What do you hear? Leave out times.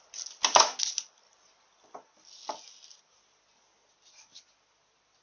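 Short metallic clicks and clinks of a Powerglide front servo piston and hand tools being handled while its sealing ring is changed.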